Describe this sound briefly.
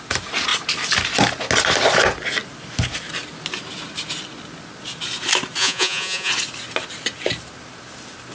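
Paper and cardboard packaging of a pair of wireless earbuds being handled: rustling, sliding and crinkling of paper sleeves and a cardboard insert in irregular bursts with quieter gaps, and scattered sharp clicks and taps as the plastic charging case is lifted out.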